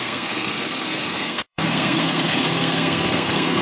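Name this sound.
forge blower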